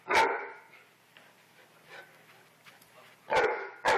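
Large dog barking: one bark just after the start, then three quick barks about half a second apart near the end. The barking comes from a dog riled up at being sent to his crate, which the owner calls a little taste of a tantrum.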